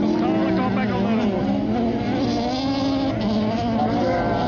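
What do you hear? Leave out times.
Several Volkswagen Beetle autocross cars racing on a dirt track, their engines overlapping in one loud, steady noise. The engine pitches keep rising and falling as the drivers accelerate and back off.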